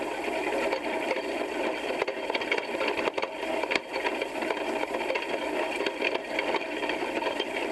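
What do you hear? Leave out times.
Hay rake clattering steadily as it is pulled through cut hay: a continuous dense rattle of many small clicks from its tines and frame.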